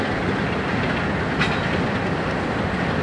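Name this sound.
diesel locomotive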